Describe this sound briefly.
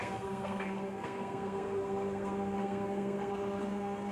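Express train hauled by a WAP-7 electric locomotive gathering speed out of the station, heard from an open coach doorway.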